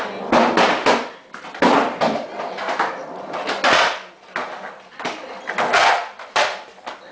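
Skateboard on a concrete floor: sharp cracks of the tail popping and the deck and wheels slapping down, several times over, with wheels rolling in between.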